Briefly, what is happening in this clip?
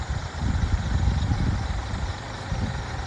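Scania R480 truck's six-cylinder diesel engine idling steadily, with wind gusting and buffeting on the microphone.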